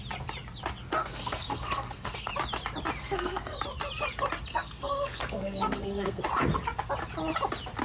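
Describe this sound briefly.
A flock of chickens, many chicks peeping with hens clucking among them.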